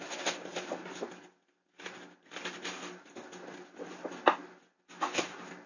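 Kitchen knife cutting a head of cabbage on a cutting board: scattered sharp knocks of the blade hitting the board, the loudest about two-thirds through, with crisp leaves crunching between them. A steady low hum runs underneath, and the sound cuts out briefly twice.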